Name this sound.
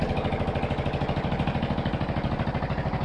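pump engine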